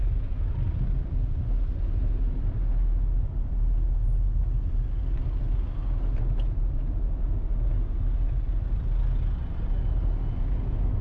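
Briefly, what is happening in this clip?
City street traffic heard from a moving bicycle: a steady, loud low rumble with no distinct events.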